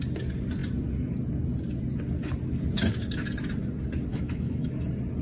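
Hands working at the oil filter under a car raised on a lift, giving a few light clicks and one sharper knock about two and a half seconds in, over a steady low hum.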